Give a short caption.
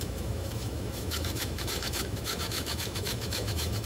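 Ginger root, not very fresh, grated on a handheld stainless-steel rasp grater.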